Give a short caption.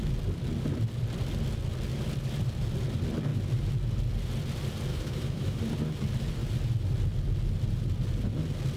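Car cabin noise while driving on a wet, slushy snow-covered road: a steady low engine and road rumble with the hiss of the tyres on slush.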